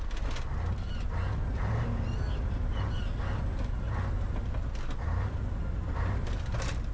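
Mitsubishi Fuso truck's 8DC9 V8 diesel engine running steadily under load, heard from inside the cab while hauling about 30 tons of cement. Frequent short clatters, roughly every half second, run through it.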